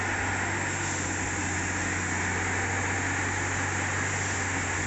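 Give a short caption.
Diesel engine of a Dynamic Tamping Express 09-3X railway track tamping machine running steadily as the machine moves slowly along the track.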